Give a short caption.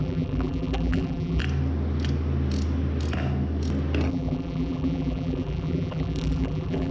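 A steady low hum throughout.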